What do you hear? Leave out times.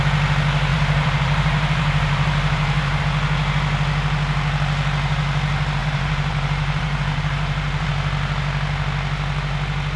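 John Deere tractor's diesel engine running steadily under load while pulling a stubble plough, a constant low drone that fades gradually as the tractor moves away.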